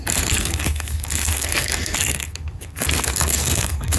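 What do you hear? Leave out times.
Clear plastic wrapping on a motion sensor crinkling as the sensor is handled and turned over.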